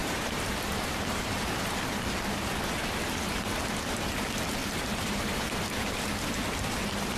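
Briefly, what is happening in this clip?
Gentle steady rain falling on the ground and surrounding surfaces, with scattered single drops ticking close by.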